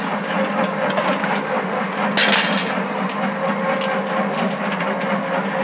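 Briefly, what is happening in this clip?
Homemade trommel soil sifter running: a 12-volt DC motor directly turning the barrel drum, with a steady hum and the continuous rattle of soil and rocks tumbling in the screen.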